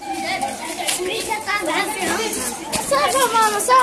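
Several children's voices at once, talking and calling out, with no clear words.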